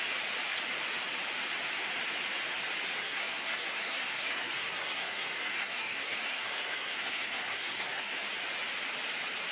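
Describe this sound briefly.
Heavy monsoon rain pouring down in a steady hiss.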